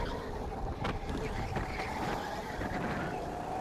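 Racing kart engine running on throttle, heard from on board: a steady high engine note that eases slightly in pitch in the first second and then holds, over a low rumble.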